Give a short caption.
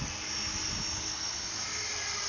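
CopterX 450 PRO electric RC helicopter in flight: the high whine of its electric motor and belt-driven drivetrain with the hum of the rotor blades.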